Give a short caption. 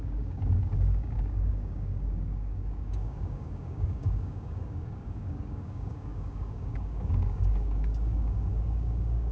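A car driving along a road, heard from inside the cabin: a steady low rumble of engine and road noise.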